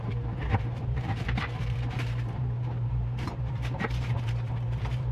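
Kitchen handling sounds: a few light knocks and clicks over a steady low hum.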